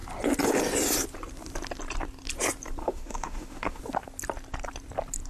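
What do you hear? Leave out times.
A person eating close to the microphone: wet biting and chewing mouth sounds made of many short clicks.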